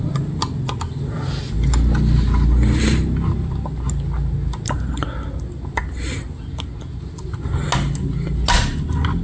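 Fingers handling a scale model car: scattered small clicks and taps on its body, over a low rubbing of the handling. Near the end come two much louder sharp clicks, about a second apart.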